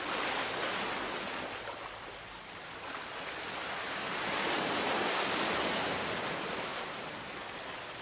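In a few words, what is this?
ocean waves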